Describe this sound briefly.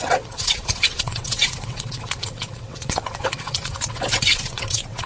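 Close-miked eating sounds: wet chewing, smacking and mouth clicks while eating saucy masala macaroni, coming irregularly throughout.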